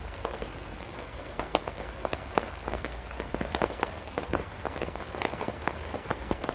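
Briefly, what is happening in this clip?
Steady rain falling on a camping tarp overhead: a constant hiss of rain dotted with many sharp drop taps.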